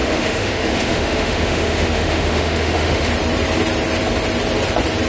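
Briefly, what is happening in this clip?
Electric fan running at full blast: a steady whirring hum with a constant tone.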